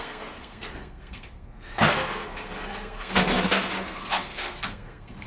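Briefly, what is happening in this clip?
Ferrous scrap metal (rods, tubing and sheet) being pulled from a truck's load and thrown off onto a scrap pile.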